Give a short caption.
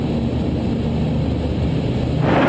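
Engine of an Ikarus C42 microlight droning steadily in cruise, heard muffled through the headset intercom feed.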